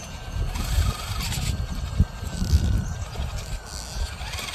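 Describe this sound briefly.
Axial SCX24 micro crawler's small electric motor and gears whining faintly. The pitch rises and falls a few times with the throttle as the crawler picks its way onto a stump, over an uneven low rumble with a few light knocks.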